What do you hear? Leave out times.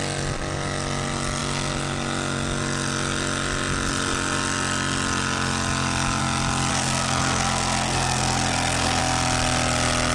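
Modified garden tractor's engine running hard under load as it drags a weight-transfer sled down a pulling track. It runs loud and steady.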